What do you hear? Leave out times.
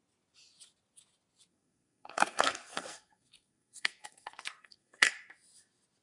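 Hard plastic toy cookware being handled: pieces knocked, scraped and set down, in short irregular bursts of clicks and rustling with pauses between.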